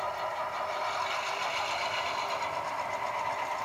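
Model railroad diesel locomotive's sound decoder playing a steady diesel engine sound as the locomotive switches cars in the yard, heard through a small speaker with little bass.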